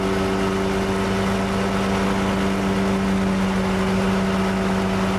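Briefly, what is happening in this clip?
Heavy diesel dump truck engine running at a steady speed while the hydraulic hoist lifts the loaded bed to tip dirt.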